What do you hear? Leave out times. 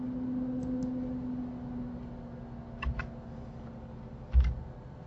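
Computer keyboard keys and mouse buttons clicking: a few faint clicks.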